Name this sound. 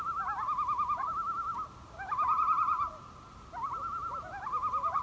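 animal calls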